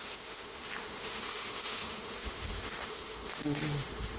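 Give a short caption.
Wild honeybees buzzing around their comb as it is disturbed by hand: a steady hum, with a few sharp snaps and rustles from the branches.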